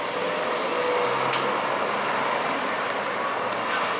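Diesel tour coach's engine running as it drives past, over a steady wash of street traffic noise. A single sharp click about one and a half seconds in.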